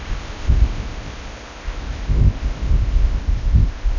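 Wind buffeting the microphone: an uneven low rumble that swells and eases in gusts, over a faint steady hiss of moving air.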